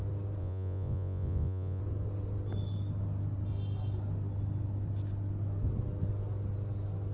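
Steady low hum of running machinery, unchanging throughout, with a few brief high chirps between about two and four seconds in.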